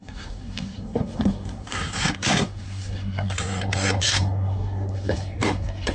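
Hand ratchet and metal tools clicking and clinking on the steel brake-line fittings of a brake proportioning valve: a few sharp clicks, with a longer rattle about two seconds in, over a steady low hum.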